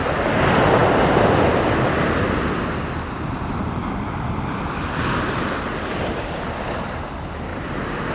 Amble, Morpeth, UK - Falling tide ... Amble ...
Falling tide ... Amble ... lavalier mics on T bar fastened to mini tripod ... bird calls from passing black-headed gulls ...